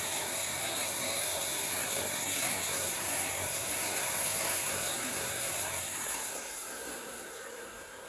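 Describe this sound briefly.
Single-cylinder LEGO butterfly vacuum engine running fast on a vacuum cleaner's suction, its piston and flywheel making a rapid, even clatter over the vacuum's drone.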